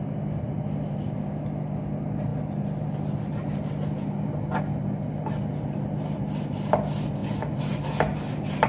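Chef's knife working against a wooden cutting board while skinning a fish fillet, with about six short sharp knocks of the blade on the board in the second half, the loudest near the end. A steady low hum runs underneath.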